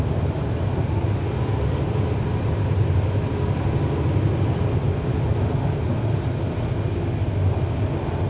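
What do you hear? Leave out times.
Cummins ISL9 inline-six diesel engine of a NABI 40-SFW transit bus running steadily.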